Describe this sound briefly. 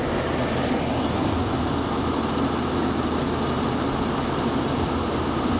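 Fendt 828 Vario tractor's diesel engine idling steadily.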